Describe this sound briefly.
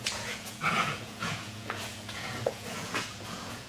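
A dog panting hard in quick, irregular huffs while it tugs on a toy, over a steady low hum.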